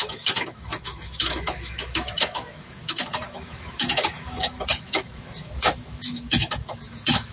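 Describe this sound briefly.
Ratchet wrench clicking in quick, irregular runs as the bolts of a steel battery mounting bracket are tightened.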